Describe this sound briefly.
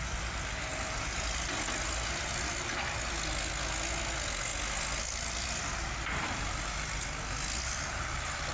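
Caterpillar hydraulic excavator's diesel engine running steadily as it digs and lifts sand.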